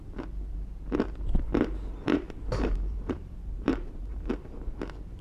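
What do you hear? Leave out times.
A chunk of white Turkestan edible clay being bitten and chewed right at a lavalier mic.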